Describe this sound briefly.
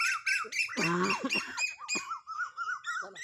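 Caged black francolins calling, harsh scratchy call notes repeated in quick succession with barely a pause.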